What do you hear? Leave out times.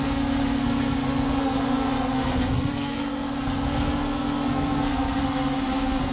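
Hubsan H501S quadcopter's brushless motors and propellers buzzing steadily, heard close up from the camera mounted on the drone.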